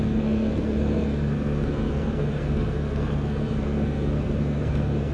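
L-13 Vivat motorglider's piston engine and propeller running steadily in flight, an even drone with a rush of air over the canopy, heard from inside the cockpit.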